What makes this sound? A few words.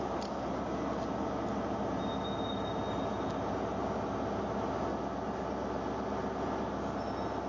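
train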